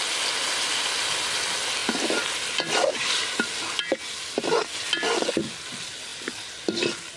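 Freshly added water sizzling in hot oil in a metal pot of fried onions, the sizzle dying down, while a metal ladle stirs and scrapes against the pot with a series of clinks from about two and a half seconds in.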